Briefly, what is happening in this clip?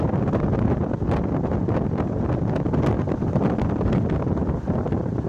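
Steady, loud wind buffeting a moving microphone.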